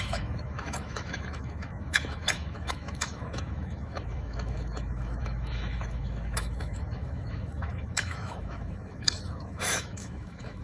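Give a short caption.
Close-miked eating of wide flat noodles: wet chewing and mouth clicks scattered throughout.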